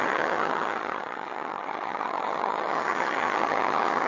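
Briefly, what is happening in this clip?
Laundromat washing machines running.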